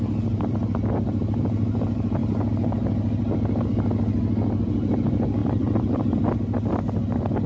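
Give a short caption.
A motor running steadily at an even pitch, with many short clicks and knocks over it.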